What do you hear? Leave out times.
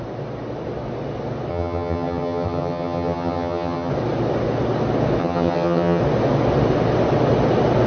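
Steady ventilation noise, a low hum under rushing air, growing gradually louder.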